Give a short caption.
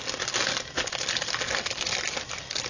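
Plastic Jin Ramen noodle packets crinkling and rustling over and over as they are torn open and handled.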